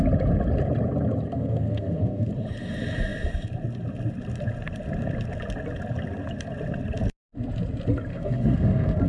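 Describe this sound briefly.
Underwater sound picked up by a GoPro Hero 7 Black on a scuba dive: a steady low rumble of water around the camera.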